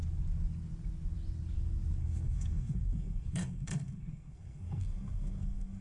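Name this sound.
trolling motor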